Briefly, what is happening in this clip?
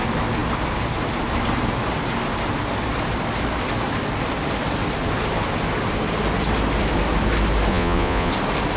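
Rain falling steadily on stone paving and into a water-filled stainless steel dog bowl.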